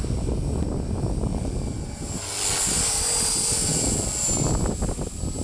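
Electric RC helicopter's high-pitched motor and rotor whine, swelling in the middle and fading again, under heavy wind buffeting on the microphone.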